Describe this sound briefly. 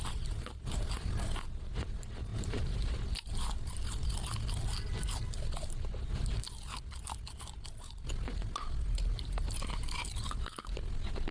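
Close-miked chewing and crunching of a chunk of Chinese loess clay: a dense run of small crisp crackles and crunches as the dry clay breaks up between the teeth, picked up by a lapel microphone held right at the mouth.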